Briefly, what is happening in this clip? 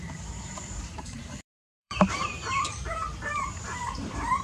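Young puppies whimpering.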